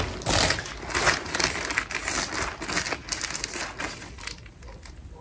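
Packaging crinkling and rustling as items are handled for about four and a half seconds, then dying down.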